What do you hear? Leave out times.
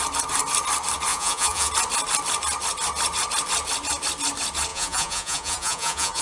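A strip of abrasive cloth is pulled rapidly back and forth around a small metal pin clamped in a vise, shoe-shine style, making a fast, even rasping rhythm.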